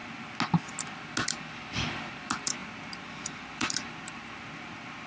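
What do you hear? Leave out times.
Scattered single clicks of a computer mouse and keyboard keys as a menu item is chosen and a number is typed in: about eight short, sharp clicks spaced irregularly, some in close pairs.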